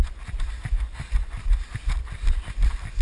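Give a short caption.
Footfalls of a person jogging over grass and leaf litter.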